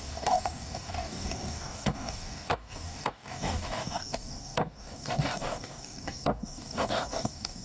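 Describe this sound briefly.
Heavy cleaver chopping raw chicken on a wooden chopping block.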